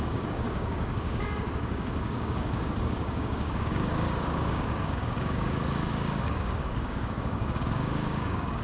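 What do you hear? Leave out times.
Honda Navi scooter running through city traffic, with a constant rush of road noise.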